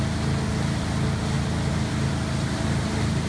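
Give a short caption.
2002 MasterCraft X-30 ski boat's inboard engine running at a steady pitch at wakesurf speed, weighed down with about 2,900 lb of ballast, over the rush of its churning wake.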